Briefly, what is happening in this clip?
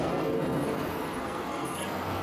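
NJ Transit NABI 40-SFW city bus's diesel engine running as the bus pulls slowly away from the curb.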